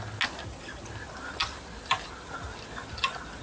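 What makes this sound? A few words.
fishing tackle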